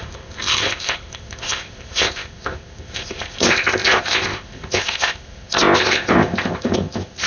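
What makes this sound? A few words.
jars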